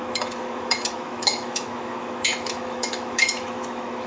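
Plastic spatula tapping and scraping against a small bowl and the stainless steel pot, knocking chopped onions into the pan: about a dozen irregular sharp clicks and clinks over a steady low hum.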